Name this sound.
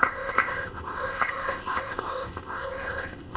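chicken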